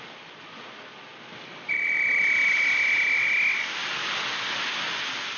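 A railway whistle sounds one steady high note for about two seconds, starting about one and a half seconds in, as a loud rushing hiss swells up at the same moment and carries on.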